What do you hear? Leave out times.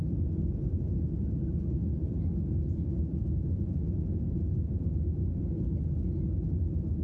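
Steady low rumble of jet airliner cabin noise, from the engines and airflow, heard from a seat inside the cabin.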